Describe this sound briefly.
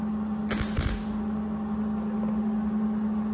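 A steady hum runs under everything.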